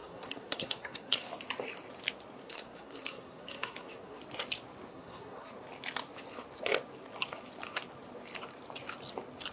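Close-miked eating sounds of people chewing and biting loaded fries and baked pasta: many short wet clicks and crunches at irregular intervals, the loudest about six and a half seconds in.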